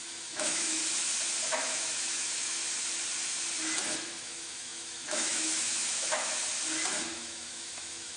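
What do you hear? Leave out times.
Brother TC-324 drill and tapping center doing automatic tool changes.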